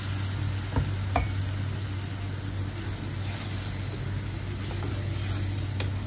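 Onion-tomato masala with ground spices sizzling in oil with a little added water as it is stirred, with a few light knocks of the spoon against the pan. This is the bhuna stage, frying the masala until the oil separates.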